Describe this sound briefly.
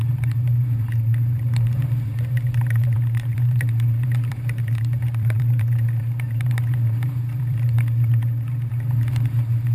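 Passenger ferry's engines running underway, a steady low drone.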